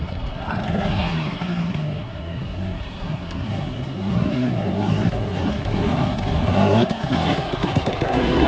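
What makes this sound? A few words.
dirt bike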